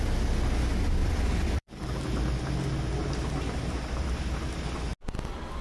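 Water running steadily as tomatoes are washed in a tub. The sound cuts out abruptly twice, and a short louder burst follows the second break.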